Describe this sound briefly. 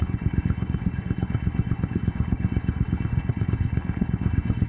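The 2005 Triumph Bonneville America's parallel-twin engine settles into a steady idle just after starting.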